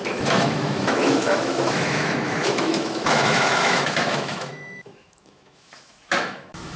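Konica Minolta bizhub copier and booklet finisher running, rollers feeding paper through with a rapid rattle of clicks and knocks. The noise dies away near the end, then one sharp knock.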